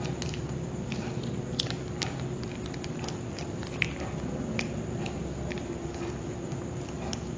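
Near-quiet room tone with a faint steady hum, broken by a handful of small sharp clicks and crinkles as a plastic sauce sachet is handled and squeezed.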